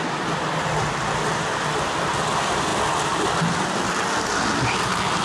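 Marx 333 toy steam locomotive pulling its train around the track: a steady whirring rattle of motor, gears and wheels.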